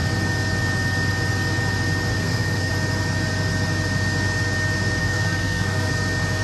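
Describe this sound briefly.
Helicopter cabin noise in flight.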